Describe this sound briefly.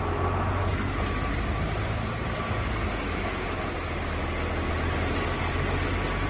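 JCB Fastrac tractor's engine running with a steady low drone as it wades through deep floodwater, with water rushing around the tractor and a thin steady whine over it for most of the time.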